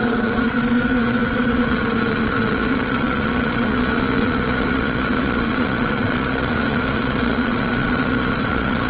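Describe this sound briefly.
Quadcopter's brushless motors and propellers whining at a steady pitch, heard from the camera mounted on the craft, over a steady rush of wind noise.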